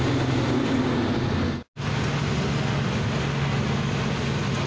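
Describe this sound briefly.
A goods truck's diesel engine running steadily under way, heard from inside the cab, with tyre and road noise.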